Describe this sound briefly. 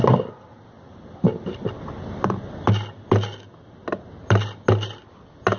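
Claw hammer driving a nail through a motorcycle tyre's rubber into a wooden slat. There are a few strikes, a short pause.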